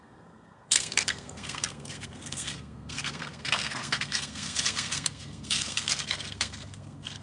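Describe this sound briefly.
Dry leaves and twigs crunching and crackling close by while a campfire's tinder is being lit.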